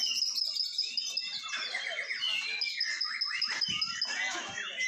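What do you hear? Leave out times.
Many caged white-rumped shamas (murai batu) singing at once in a contest round: a dense tangle of overlapping whistles and chirps.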